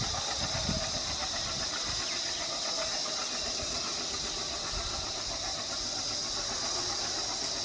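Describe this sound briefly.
Passenger train hauled by twin WDG3A ALCO diesel locomotives moving away up a gradient, heard from a distance: a steady engine drone under a constant high hiss.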